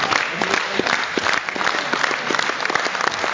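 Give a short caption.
Theatre audience applauding steadily, a dense mass of hand claps.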